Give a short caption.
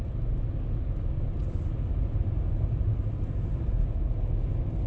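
Steady low rumble of tyre and engine noise heard inside a car's cabin while driving on the highway.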